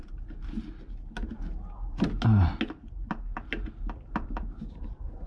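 Irregular light clicks and knocks of gloved hands working over a car engine's intake, handling hoses and fittings.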